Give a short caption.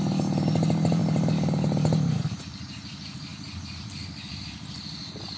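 Backpack brush cutter's small engine running at speed.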